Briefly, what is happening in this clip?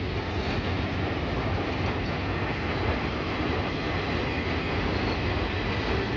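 Double-stack container well cars of a freight train rolling past at steady speed: a continuous low rumble of steel wheels on rail.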